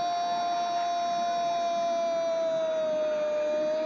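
Brazilian TV football commentator's long drawn-out goal cry, 'gooool', held as one unbroken shouted note. The pitch sags slightly and rises again near the end.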